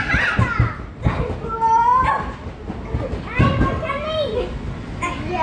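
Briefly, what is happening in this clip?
Children playing: high-pitched young voices shouting and squealing in short outbursts over a continual clatter of knocks and thumps.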